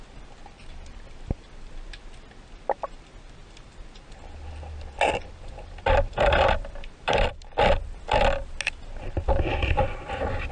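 Heard underwater: a run of rough scrapes and knocks about half a second apart, then a longer scraping, as the spearfisher's body and gear rub against the rock of a narrow crevice. Faint scattered clicks come before them.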